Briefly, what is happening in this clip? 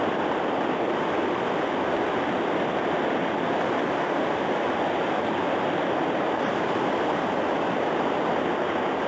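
River water rushing steadily, an even hiss.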